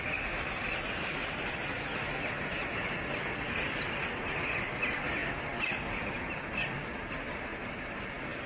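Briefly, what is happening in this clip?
A large flock of birds calling: a steady, dense high chatter.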